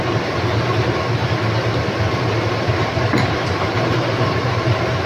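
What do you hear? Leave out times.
Steady background hum.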